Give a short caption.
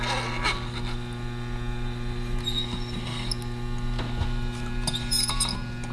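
Steady electrical mains hum from a Standard Electric Time Company laboratory power-supply panel, with a few light clicks and scrapes as its dial knobs are turned.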